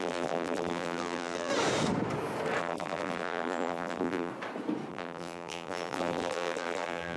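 A glass entrance door pulled open by its metal handle, with street noise through the opening, then footsteps, clicks and knocks as someone walks into an indoor hallway.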